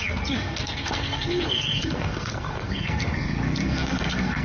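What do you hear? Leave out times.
Crisp crunching and chewing of several people biting into slices of unripe green mango, with birds chirping in the background.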